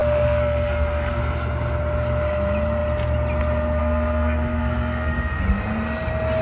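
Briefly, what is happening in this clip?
64 mm electric ducted fan of a scratch-built RC F-117 jet flying overhead: a steady whine that drifts slightly up and down in pitch as it passes, with a low rumble underneath.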